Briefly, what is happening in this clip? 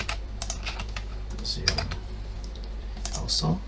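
Computer keyboard typing in irregular clusters of keystrokes, over a steady low hum.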